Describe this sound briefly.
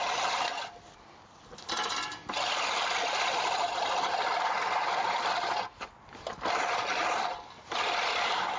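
Remington push reel mower's spinning reel blades cutting thick grass.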